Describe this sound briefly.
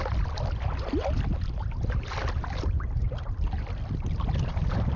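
Kayak paddle dipping and splashing in the water, stroke after stroke, over a steady low rumble of wind on the microphone.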